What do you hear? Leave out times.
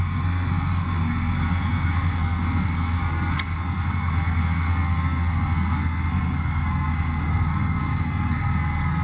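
Rotax 912 flat-four engine and propeller of a Rans S7S light plane running steadily in flight, a loud, even drone.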